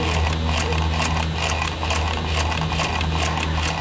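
Model Puffing Devil steam engine running in live steam with its drive wheels turning freely, giving rapid, even exhaust beats of about five a second over a steady low hum.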